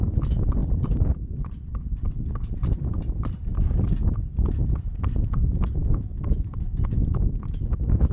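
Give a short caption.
A mare's hooves clip-clopping steadily on an asphalt road as she pulls a cart, with wind rumbling on the microphone.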